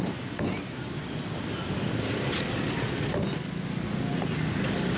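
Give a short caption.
A meat cleaver chopping roast meat on a wooden block.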